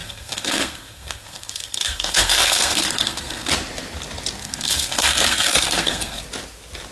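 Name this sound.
card pack wrapper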